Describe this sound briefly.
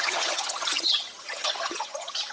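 A small boat being rowed through shallow water: irregular oar strokes splashing.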